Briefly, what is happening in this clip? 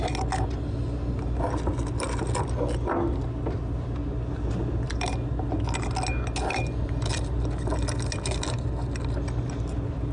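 Fingers digging freezer frost out of a glass jar: scattered crunches, clicks and clinks against the glass.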